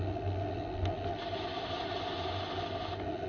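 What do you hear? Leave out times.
Bicycle being ridden: a steady mechanical whir from the drivetrain and tyres, with a constant hum underneath.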